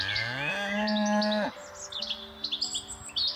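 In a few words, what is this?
cow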